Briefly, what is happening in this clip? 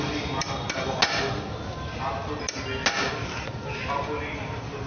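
Scattered sharp metallic clinks and knocks of a hand tool against the bolts and plates of a Bajaj Pulsar motorcycle's exposed clutch as it is taken apart for a clutch-plate change.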